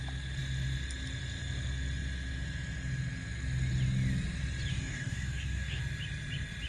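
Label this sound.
RC excavator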